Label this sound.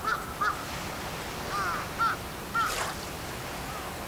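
crow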